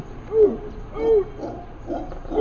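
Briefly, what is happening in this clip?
Mantled howler monkey calling.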